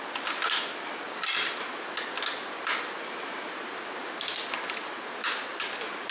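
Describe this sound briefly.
Scattered sharp clicks and taps of a torque wrench and socket extension working the bolts of a cast-iron exhaust manifold on a Chevy 350 small block as they are torqued to 20 foot-pounds.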